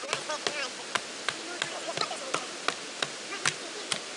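A knife being batoned down through a standing log to split it: a wooden baton striking the back of the blade in sharp, steady knocks, about three a second.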